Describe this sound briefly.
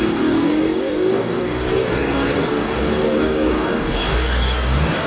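A motor vehicle engine running nearby and revving, its pitch rising and falling, over a steady bed of street noise.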